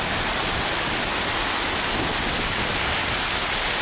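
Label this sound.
waterfall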